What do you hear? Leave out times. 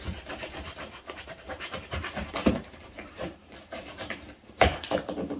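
Fingers scratching, picking and rubbing at packing tape on a cardboard box while trying to get it open: irregular scraping and small clicks.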